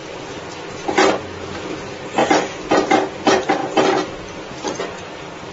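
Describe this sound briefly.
Hands squeezing and loosening wet boiled water spinach on a metal plate: faint, irregular soft squelches and light clicks, some in quick clusters.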